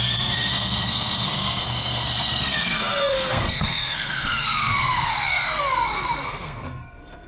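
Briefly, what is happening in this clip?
Electric miter saw cutting 2-inch PVC pipe.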